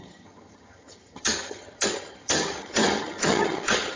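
Hammer striking a cut-off bolt held as a drift against a Honda CT70 front fork tube clamped in a vise, six sharp metallic blows about half a second apart starting about one and a half seconds in, knocking the fork's internal shock out of the tube.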